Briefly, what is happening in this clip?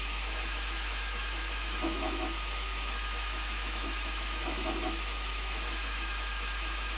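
Prusa i3 Mk2 3D printer running a print.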